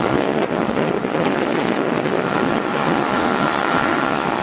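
Wind rushing over the microphone above a steady rumble of airport apron noise. From about halfway through, a faint steady high whine joins it.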